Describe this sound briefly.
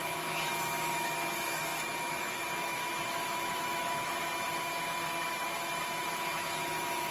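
Benchtop jointer running with a steady motor whine while a board is fed across its cutterhead, planing the edge of a wooden skirt piece.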